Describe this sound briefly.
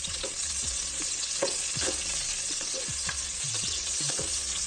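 Sliced onion and garlic sizzling in a little hot oil in a stainless steel pot, with a steady loud hiss. A spatula stirs them, scraping and clicking against the pot many times.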